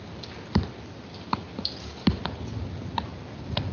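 About six sharp, irregularly spaced clicks of a computer mouse as a document page is scrolled, over quiet room tone.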